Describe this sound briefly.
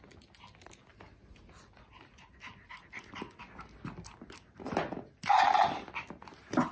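Pomeranian barking in short, sharp barks, a couple at a time, in three bouts, with faint ticking and scuffling between them.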